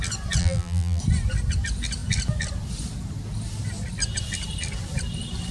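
Small birds chirping and calling in quick, repeated short notes, with one steady high call held through the last couple of seconds, over a constant low rumble.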